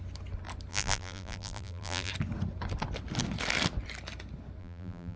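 Plastic wrapping on a cassette tape being crinkled and torn by hand, with small clicks and rustles in between and a longer crinkle about three seconds in.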